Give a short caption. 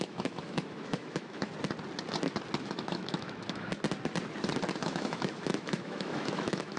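Professional fireworks display.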